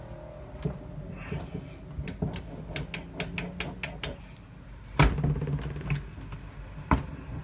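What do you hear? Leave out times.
Metal clicking and clanking as the NP241DHD transfer case's mainshaft, drive chain and sprocket assembly is wiggled and lifted out of the case half, with the chain rattling against the sprocket.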